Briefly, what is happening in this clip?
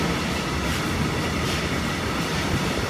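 Container freight train's wagons rolling past on the track: a steady rumble of wheels on rail with sharp clicks over rail joints now and then.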